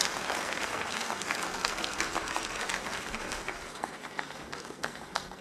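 Audience applauding, a dense run of clapping that thins out and dies away near the end.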